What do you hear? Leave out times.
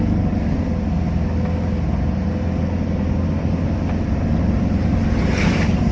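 Car interior noise while driving: steady engine hum and tyre rumble heard from inside the cabin.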